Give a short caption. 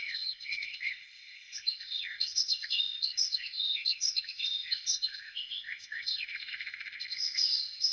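Small songbirds chirping and twittering, many short calls and rapid trills overlapping, coming and going in waves.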